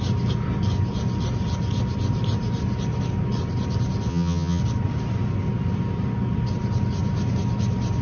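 Brush bristles scrubbing on a stained linen canvas in quick, repeated short strokes, wiping paint back toward the white of the linen to lighten a highlight. A low steady hum runs underneath.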